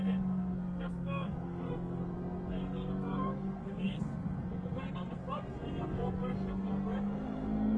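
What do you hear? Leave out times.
Ferrari 458 Italia's 4.5-litre V8 heard from inside the cockpit at speed on track.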